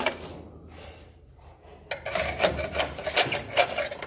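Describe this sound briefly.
Edible-nest swiftlets clicking and chirping in fast, dense runs.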